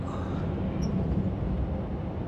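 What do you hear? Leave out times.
Steady engine drone and road noise heard from inside a truck's cab while driving along at speed.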